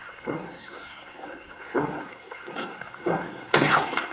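Thin curry gravy at the boil in a kadai, bubbling and sloshing softly, with louder stirring of a spatula through it near the end.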